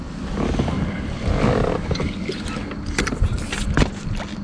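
Wind buffeting the microphone in a low, uneven rumble, with a few sharp knocks about three and four seconds in.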